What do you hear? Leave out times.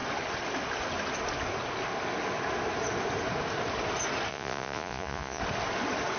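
Small sea waves washing and lapping steadily at the shore.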